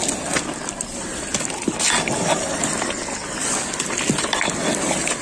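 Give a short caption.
Large pot of basmati biryani rice simmering, the shallow water left above the rice bubbling and popping.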